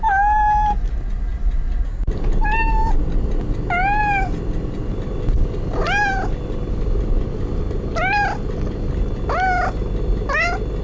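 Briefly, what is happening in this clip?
Domestic cat meowing over and over.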